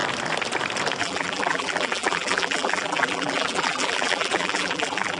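A crowd applauding, many hands clapping steadily.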